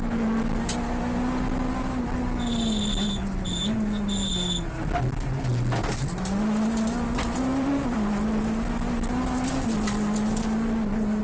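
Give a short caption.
Škoda Fabia Kit Car rally car engine heard from inside the cockpit, running hard at high revs, its pitch stepping with quick gear changes.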